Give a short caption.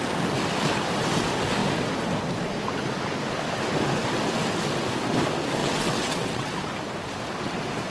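Sea waves washing against a rocky shore.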